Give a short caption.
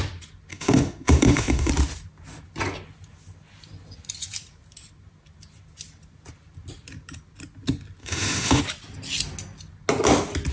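Cardboard shipping box being opened by hand: packing tape torn and peeled off, cardboard scraping and flaps pulled open.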